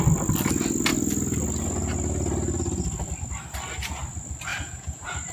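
Suzuki Smash motorcycle's single-cylinder engine switched off with a click near the start; its rumble drops away and fades out over the next few seconds, leaving faint outdoor background.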